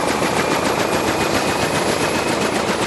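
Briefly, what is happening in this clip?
Kaman K-MAX intermeshing-rotor helicopter running on the ground: a rapid, even chop from its two rotors.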